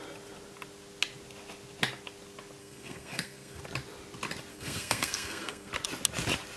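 Light clicks and taps from items being handled on a table, such as a plastic dessert tray and packaging. A few single clicks come first, then a busier run of small clicks and rustling over the last two and a half seconds.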